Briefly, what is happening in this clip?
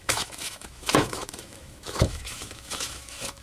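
Paper note cards being handled on a table: irregular light taps and brief rustles.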